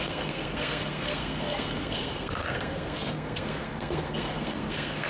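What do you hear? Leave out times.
Kitchen handling sounds from dough prep.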